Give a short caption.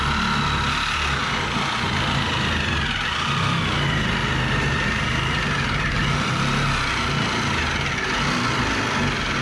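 Handheld electric sheet-metal shear (a Chicago Electric) cutting through thin steel floor pan. Its motor whine wavers up and down in pitch as the load changes while it chews through the metal.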